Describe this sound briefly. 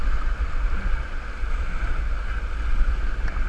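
Whitewater rapids of a river in mild flood rushing around a kayak: a steady, loud roar of water. Under it runs a low rumbling buffet on the microphone.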